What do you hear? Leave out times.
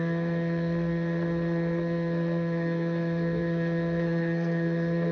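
Electric motor and pusher propeller of an EasyStar foam RC plane droning steadily in flight, picked up by the onboard FPV camera's microphone.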